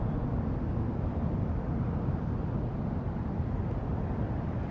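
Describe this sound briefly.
Steady low rumble of vehicle noise.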